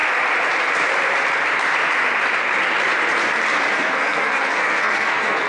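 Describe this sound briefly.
Audience applauding.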